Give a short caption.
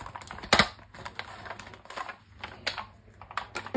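Hard plastic toy being handled.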